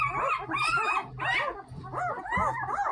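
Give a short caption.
A litter of one-week-old puppies squealing and whimpering: many short, high squeaks that rise and fall, overlapping one another without a break, as the pups scramble to nurse.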